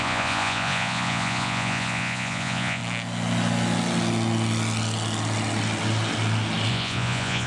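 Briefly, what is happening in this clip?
Light kit airplane's piston engine and propeller running as it taxis on grass.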